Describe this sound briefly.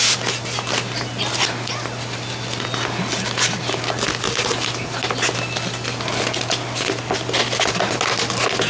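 Paper tube and tape being handled.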